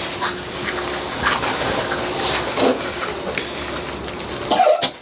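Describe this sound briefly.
Kitchen knives cutting food over a plastic bowl: faint scrapes and small knocks.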